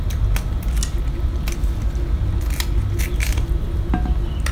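Close-up eating sounds: irregular sharp crackles and clicks from chewing and from hands tearing crisp raw cabbage and leaves, over a low steady background rumble.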